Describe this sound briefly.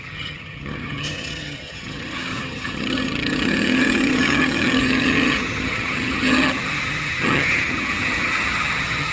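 Dirt bike engine revving up and down as it is ridden around a motocross track, its pitch rising and falling with the throttle and gear changes, heard from the rider's own bike.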